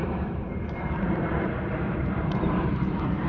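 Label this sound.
engine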